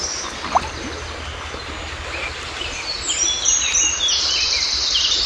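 A single sharp click from a baitcasting reel just after the start, over a steady low background hum. From about halfway, a bird sings a run of short high notes.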